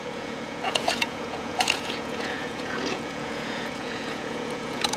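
Fillet knife cutting and scraping along a sheepshead's rib bones as the meat is worked off the rib cage: a few soft clicks and scrapes over a steady low background hum.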